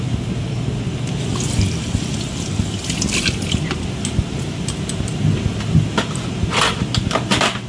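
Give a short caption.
Cooked crab being broken apart by hand: scattered sharp shell cracks and wet squelches, over a steady electric fan hum.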